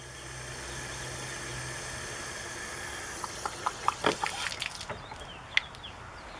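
Water from a garden hose running steadily into a trailer's fresh-water tank fill inlet and splashing onto the pavement below, as the tank is filled with chlorinated water. From about three seconds in there are several sharp clicks and knocks as the hose is handled at the inlet, and the running water fades out near the end.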